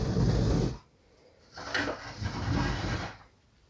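Plastic Sylvanian Families post office playset slid across a hard floor surface in two scraping pushes, the first lasting about a second and the second, after a short break, nearly two seconds.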